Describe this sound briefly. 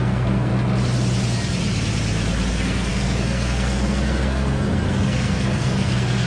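Frick circular sawmill running steadily while its big circular blade saws a red oak log on the carriage. The machine sound shifts several times as the carriage feeds through the cut and comes back.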